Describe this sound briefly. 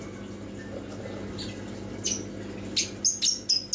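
A bird calling in short high chirps.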